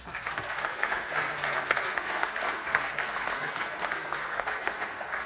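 Audience applauding: a dense, steady patter of many hands clapping that starts right after the speech ends and eases slightly near the end.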